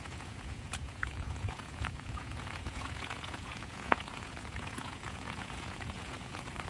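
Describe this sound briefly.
Light rain falling on an umbrella: a steady hiss of drops with many small ticks and a low rumble underneath.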